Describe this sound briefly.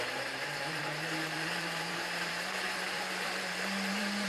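Countertop blender puréeing mint and coriander leaves with water, green chili, ginger and tamarind.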